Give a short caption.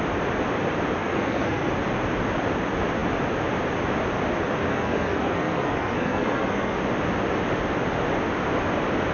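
Waterfall with a heavy flow of water, rushing in a loud, unbroken wash of noise.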